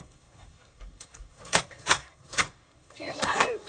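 Plastic sport-stacking cups clacking as they are handled on the table: about five sharp clicks spread over three seconds. A voice comes in near the end.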